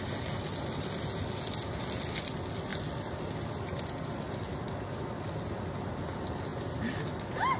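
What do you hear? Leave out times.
Battered tofu slabs frying in shallow oil in a pan, a steady sizzle.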